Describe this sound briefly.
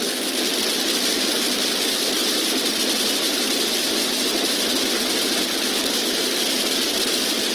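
Drag-racing funny car engines running at a steady idle, a loud continuous harsh noise with no revving.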